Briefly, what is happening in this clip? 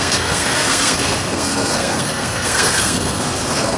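CSX intermodal freight train passing close by: a steady rumble and clatter of double-stack container cars and trailer flatcars rolling over the rails.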